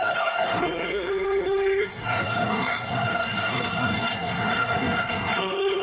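Fans' horns blowing in a crowded sports hall: several long, steady held notes overlapping, one lower note sounding about half a second in and again near the end, over crowd noise. In the second half sharp knocks come about twice a second.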